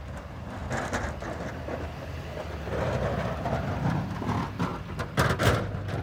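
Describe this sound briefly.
Snow-plow pickup truck working a snowy lot.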